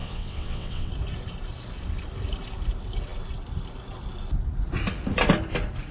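Gasoline being poured from a gas can into a pressure washer engine's fuel tank, a steady pouring sound, with a short run of sharp knocks about four and a half seconds in.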